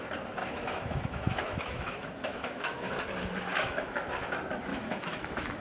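Child's bicycle with training wheels rolling over a tiled floor, its wheels and frame rattling and clicking in a quick, irregular clatter.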